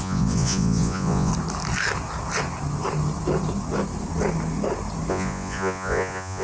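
A person chewing crunchy food close to the microphone, mouth sounds coming about twice a second, with one louder crunch about one and a half seconds in.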